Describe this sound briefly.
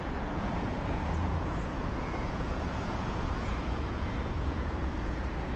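Steady road traffic with vehicle horns tooting briefly several times.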